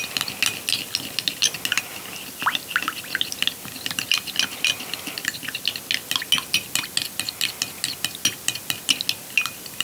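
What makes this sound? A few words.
spoon and bowl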